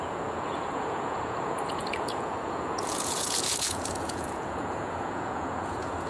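Thin clear plastic wrapper crinkling as it is pulled off a disposable plastic spoon, one burst of about a second and a half in the middle, over a steady background hiss.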